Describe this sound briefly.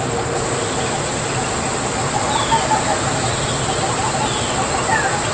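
Steady high-pitched drone of insects.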